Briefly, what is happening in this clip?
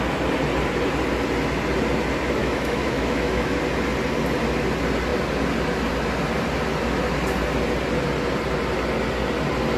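Steady background hiss with a low hum, like a running fan or air conditioner, unchanging throughout.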